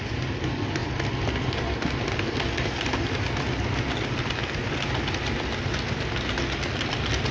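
Electric model train running past: a steady low motor hum, with many quick clicks from the wheels over the track joints.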